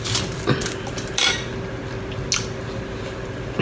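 A fork scraping and tapping through fried rice on a foil-lined tray: a few short scrapes, with one sharp click about a second in.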